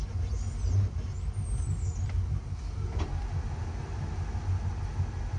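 Wake boat's inboard engine running at idle: a steady low rumble.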